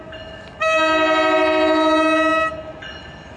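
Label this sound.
train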